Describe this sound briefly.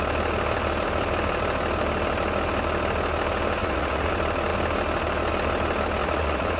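International MaxxForce DT inline-six turbodiesel in a 2012 IC CE school bus idling steadily after a cold start, with no revving.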